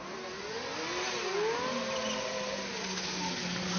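Sport motorcycle engines revving, the pitch rising and falling with the throttle and then holding steadier, growing louder near the end as a bike rides close.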